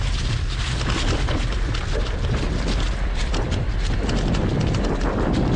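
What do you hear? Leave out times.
A bicycle with knobby tyres riding over bumpy grass: wind buffets the microphone with a steady low rumble, and the bike knocks and rattles over the bumps.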